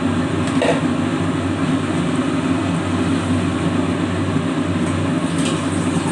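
Steady electric motor hum, with one sharp clink of a metal spatula against the kadai about half a second in and a few faint light taps later on.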